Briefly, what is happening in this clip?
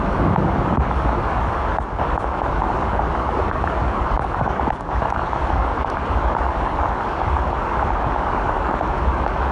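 Steady rain falling, with scattered sharp ticks of single drops landing close by.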